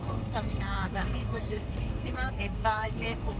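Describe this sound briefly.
A woman talking inside a moving car, over the steady rumble of road and engine noise in the cabin.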